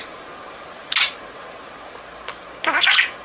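Parrot giving short, sharp, high-pitched calls: a few quick ones at the start, one about a second in, and a longer run of calls near the end.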